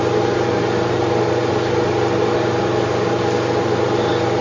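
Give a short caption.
A steady hum of several unchanging low tones, a constant machine or electrical background noise, with nothing else standing out.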